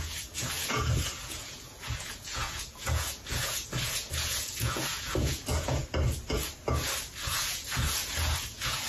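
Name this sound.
spatula and bowl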